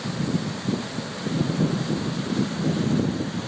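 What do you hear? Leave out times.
Steady rushing roar of a large waterfall and its churning plunge pool.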